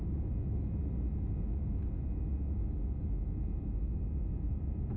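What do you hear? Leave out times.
Cabin noise of an Airbus A320-214 taking off: its CFM56 engines at takeoff thrust, heard from a window seat over the wing, give a loud steady roar with a deep rumble and steady whining tones through the takeoff roll and lift-off.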